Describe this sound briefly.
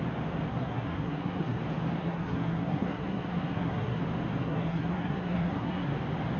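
KiHa 75 diesel railcar's Cummins diesel engine idling with a steady, unchanging hum while the train stands at a platform, heard from inside the car.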